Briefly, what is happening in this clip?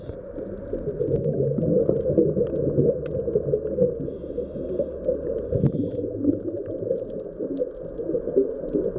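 Scuba diver's breathing heard underwater through a camera housing.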